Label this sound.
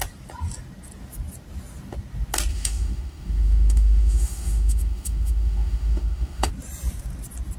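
fingernail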